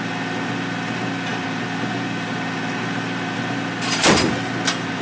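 Steady hum of the LAV-25's idling engine, broken about four seconds in by a single loud shot from its 25 mm chain gun, with a fainter sharp crack about half a second after.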